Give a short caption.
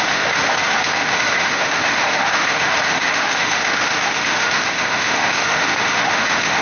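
Ridgid drain-cleaning machine running, spinning its spiral steel cable through a drain pipe with a steady mechanical clatter.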